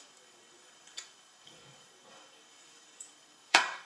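A few light clicks from a plastic lip gloss tube and applicator wand being handled, with one sharp, louder click near the end.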